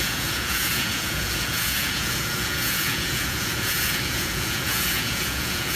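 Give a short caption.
Fiber laser cutting machine cutting a living-hinge slot pattern in stainless steel sheet.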